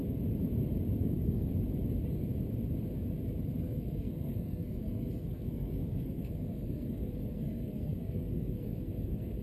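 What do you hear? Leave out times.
Steady low rumble inside the cabin of an Airbus A321-211 on approach to land, the noise of its CFM56 turbofan engines and airflow along the fuselage, with a faint steady hum running underneath.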